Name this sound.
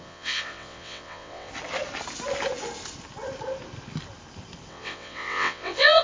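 vocal call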